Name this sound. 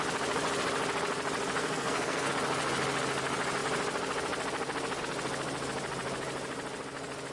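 helicopter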